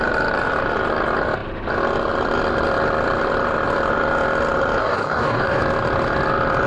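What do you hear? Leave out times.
Portable tyre air compressor running steadily, pumping air through a hose into a car tyre whose leak has been sealed with silicone.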